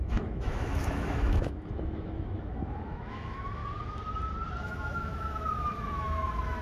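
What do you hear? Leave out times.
A fire engine's siren wailing.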